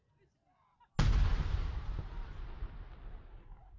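A large aerial firework shell bursting: one loud bang about a second in, followed by a long echo that slowly fades away.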